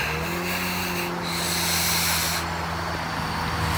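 A steady, low mechanical hum with a clear pitch, like a running motor, rising briefly as it sets in just after the start. A faint hiss comes over it for about a second near the middle.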